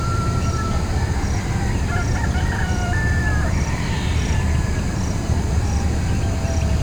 Soundscapes > Urban
250824 052506 PH Dawn chorus and sunrise in Filipino suburb
Dawn chorus and sunrise in a Filipino suburbs. I made this recording at about 5:30AM, from the terrace of a house located at Santa Monica Heights, which is a costal residential area near Calapan city (oriental Mindoro, Philippines). One can hear the atmosphere of this place during sunrise, with some crickets, dawn chorus from local birds, roosters in the distance, dogs barking, cicadas waking up, some human voices and activities, some vehicles passing by, as well as some distant fishermen’s motorboats and traffic. At #29:56, the bell of the nearby church starts ringing. Recorded in August 2025 with a Zoom H6essential (built-in XY microphones). Fade in/out applied in Audacity.